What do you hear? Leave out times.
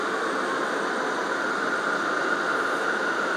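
R179 subway car running along elevated track, heard from inside the rear car: a steady rumble of wheels on rail with a faint high whine over it.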